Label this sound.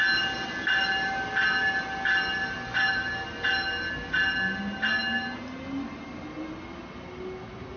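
locomotive bell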